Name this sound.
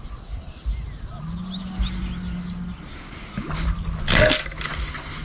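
speargun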